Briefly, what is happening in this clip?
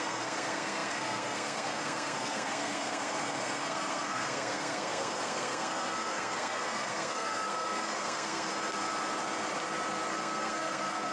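Steady machine-shop hum: running machinery giving an even whir with several steady tones on top.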